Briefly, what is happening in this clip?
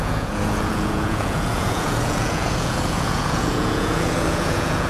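BMW R1250GS boxer-twin engine idling steadily in neutral.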